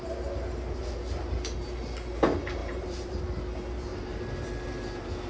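Spoon and fork working noodles in a bowl of lomi: a few small clicks and one sharper knock against the bowl about two seconds in, over a steady low rumble and hum.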